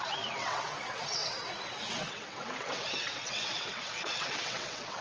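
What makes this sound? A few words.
monkey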